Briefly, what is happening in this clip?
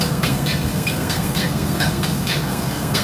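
Food-court kitchen clatter.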